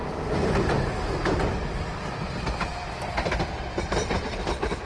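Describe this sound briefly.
Two-section low-floor light-rail car rolling over a steel girder rail bridge: its wheels knock over the rail joints in irregular clacks above a steady low rumble.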